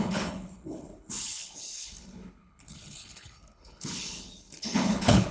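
A heap of small metal furniture catches being stirred and scooped by hand, the parts sliding and clattering against each other in several short rustling bursts.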